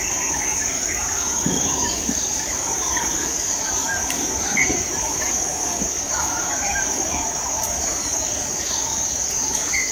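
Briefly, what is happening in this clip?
Forest ambience: a steady, high-pitched insect drone of cicadas or crickets, with scattered short bird chirps and calls over it.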